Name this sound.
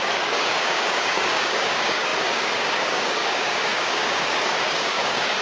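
rushing water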